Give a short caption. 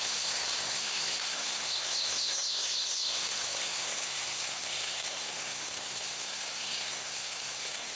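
Songbirds singing in spring woodland over a steady background hiss.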